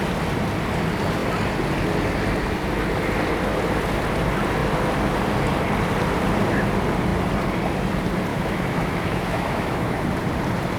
Small pier, Sound of the waves
Zoom H2n MS +XY
Taitung County, Taiwan